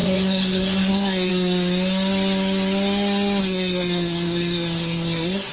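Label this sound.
chainsaw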